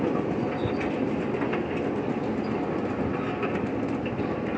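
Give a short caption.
Train cars rolling along the track, heard from on board.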